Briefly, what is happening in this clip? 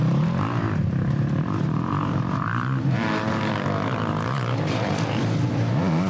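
Engines of off-road racing vehicles running hard, revving up and easing off over and over, with several engines overlapping at times.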